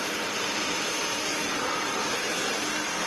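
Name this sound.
hair dryer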